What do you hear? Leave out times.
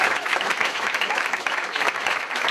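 Small audience applauding.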